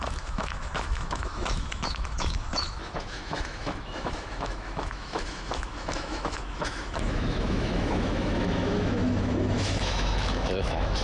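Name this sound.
footsteps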